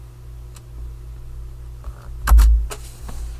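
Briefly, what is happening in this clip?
Computer mouse clicking.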